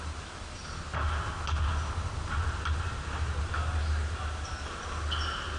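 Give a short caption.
Basketball bouncing on a gym court floor.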